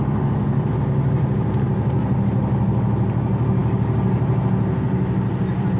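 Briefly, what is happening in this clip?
MAN Lions City A20 EEV city bus's diesel engine idling steadily while the bus stands at a stop, a low, even hum.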